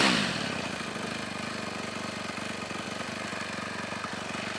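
TVS Apache motorcycle's single-cylinder engine idling faintly and steadily, its revs falling back to idle in the first half second.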